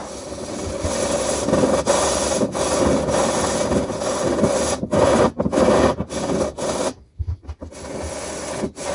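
A small oak block rubbed back and forth by hand on a sheet of sandpaper laid flat on a bench: a continuous scratchy rasping that rises and falls with each stroke, stopping briefly about seven and a half seconds in when the block is lifted.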